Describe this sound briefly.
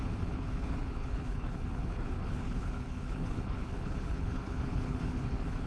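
Snowmobile engine under way on a trail.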